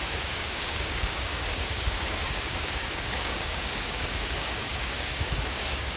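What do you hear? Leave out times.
Steady rain, a continuous hiss of falling drops over a low rumble.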